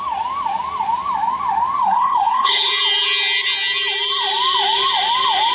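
Ambulance siren in a fast yelp, its pitch sweeping up and down about three times a second. About two and a half seconds in, a second, steady tone with higher overtones joins it.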